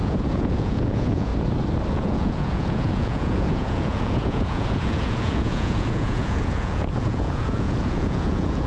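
Car driving on a wet road in rain: a steady rumble of tyre and wind noise, heaviest in the low end, with no breaks.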